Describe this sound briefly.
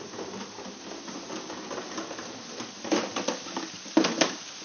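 Plastic push toy with wheels being rolled across hard wooden and tiled floor.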